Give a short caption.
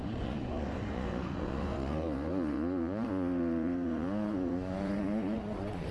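Several MX2 motocross bikes racing, their engines revving up and down through the gears, several at once and overlapping, loud and unbroken.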